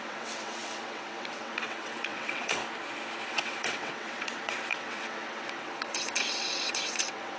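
Handling noise from a handheld camera being moved and zoomed: a handful of sharp clicks and taps, then a brief scratchy rustle, over a steady low hum.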